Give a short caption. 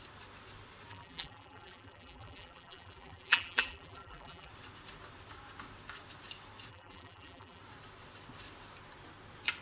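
Pie dough being rolled out with a stainless-steel rolling pin and pressed by hand on a floured countertop: a soft steady rubbing.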